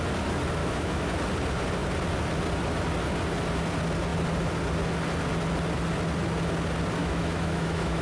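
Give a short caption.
Propeller airplane's engines and propellers droning steadily, heard from inside the cabin, with a steady low hum.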